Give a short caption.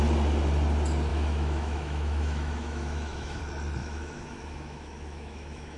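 LHB passenger coaches rolling past: a steady low rumble.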